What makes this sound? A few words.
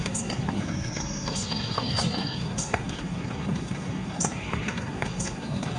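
rain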